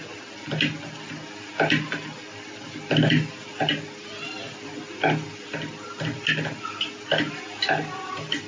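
A hand mixing thick besan (gram-flour) batter in a stainless steel pan: irregular wet slaps and knocks against the metal, about one a second.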